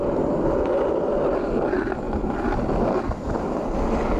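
Wind rumbling steadily on a handheld camera's microphone outdoors, with street noise underneath.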